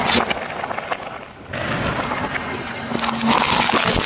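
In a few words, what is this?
plastic crushing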